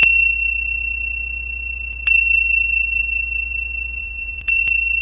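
A high, bright chime struck three times, about two and a half seconds apart, with the last strike doubled. Each strike rings on and fades slowly. A faint low hum runs underneath.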